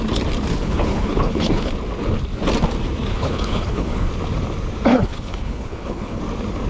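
Wind rushing over an action camera's microphone on a moving mountain bike on a trail, with a few short knocks and rattles from the bike. A short squeak falls in pitch about five seconds in.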